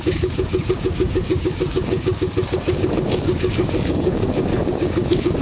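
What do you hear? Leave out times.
Small outrigger boat's engine running steadily at low revs: a fast, even putter.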